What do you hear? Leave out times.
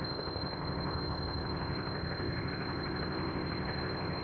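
Laser 180 four-stroke glow engine of a large-scale radio-controlled de Havilland Tiger Moth running steadily in flight.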